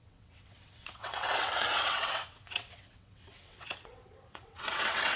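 Craft knife blade drawn across foam board, two scraping strokes, the first about half a second in and the second near the end, with a couple of light taps between.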